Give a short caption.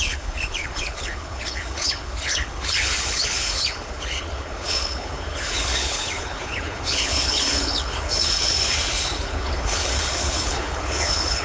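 Birds chirping.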